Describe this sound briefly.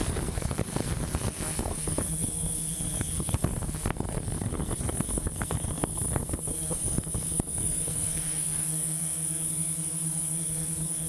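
Steady hum and whine of a multirotor drone's motors and propellers, picked up by the camera on board.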